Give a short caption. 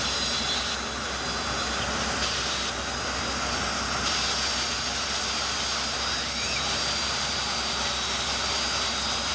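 Turbine engine of a Mystic racing powerboat idling at docking speed: a steady jet-like whine with a high whistle.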